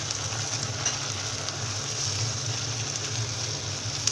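Chicken and onion pieces sizzling in a frying pan in their cooking liquid while being turned over, a steady sizzle with small scattered clicks over a low steady hum.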